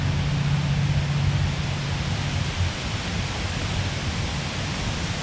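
Steady outdoor hiss of wind in the riverside trees, with a low steady hum underneath.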